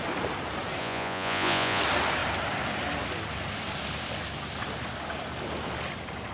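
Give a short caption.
Small waves breaking and washing up a sandy beach.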